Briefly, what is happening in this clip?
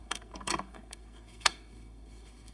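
Scattered light clicks and taps of hard plastic, a few at a time.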